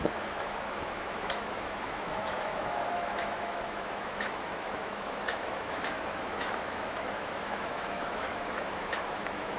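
Footsteps on tiled paving at a walking pace, a sharp click about every half second to second, over a steady background hiss of the city.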